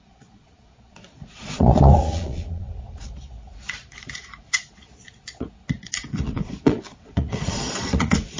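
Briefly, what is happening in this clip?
Plastic shrink-wrap on a tablet box being cut with a blade and torn off, crinkling and rustling in irregular bursts.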